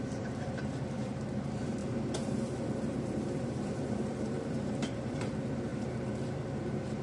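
French toast frying in coconut oil in a pan on a gas stove, with a spatula knocking against the pan about three times. A steady hum runs underneath.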